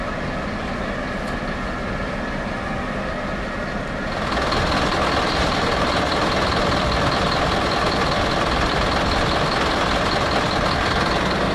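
Fire engine running steadily under a rushing noise that swells about four seconds in and eases off near the end.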